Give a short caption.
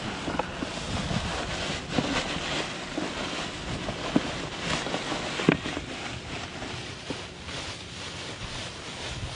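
Plastic garbage bags rustling and crinkling as gloved hands rummage through trash, with scattered knocks and clicks of the contents.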